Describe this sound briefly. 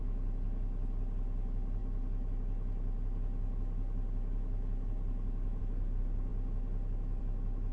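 Engine of a Solaris Urbino 15 city bus running at an even, unchanging speed: a steady low hum with no revving or gear changes.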